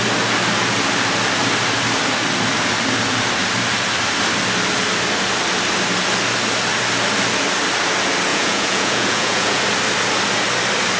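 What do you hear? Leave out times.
H0-scale model train running along the track, its two SBB Re 6/6 model locomotives pulling a long train of lorry-carrying wagons.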